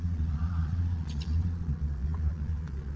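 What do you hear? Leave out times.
Low, steady rumble of car engines running, with short high chirps scattered over it.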